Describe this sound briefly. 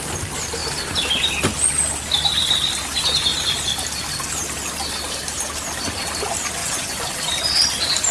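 Woodland songbirds singing and chirping, many short high notes, over a steady outdoor hiss.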